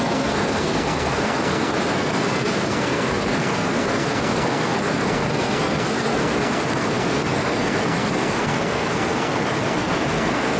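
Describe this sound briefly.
Creek water rushing steadily over small rock cascades, a continuous even roar of falling water.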